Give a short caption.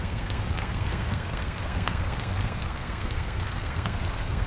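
Steady rain falling on a surface, an even hiss with scattered sharp ticks and a low rumble underneath.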